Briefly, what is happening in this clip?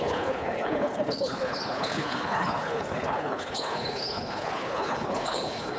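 Youth basketball game in a gym.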